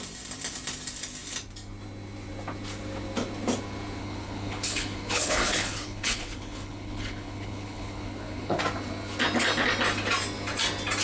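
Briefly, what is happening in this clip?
Short crackling bursts of stick-welding tack welds on a steel-rod frame, alternating with clinks and clanks of the steel rods knocking against the steel plate as the frame is handled. A steady low hum runs underneath.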